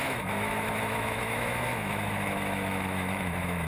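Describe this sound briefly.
Honda TRX-450R sport quad's engine under hard riding, its pitch falling away and climbing again over and over as the throttle opens and closes through the gears, with steady wind and trail noise.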